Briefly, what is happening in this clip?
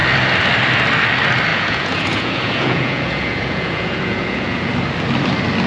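Model trains running on a large layout.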